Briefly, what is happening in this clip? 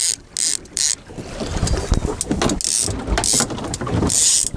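Fishing reel clicking in several short bursts of rapid ratcheting, as line is wound or given out.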